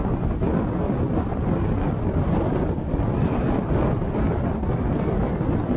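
Steady low rumble of a car on the move: road, engine and wind noise with no distinct events.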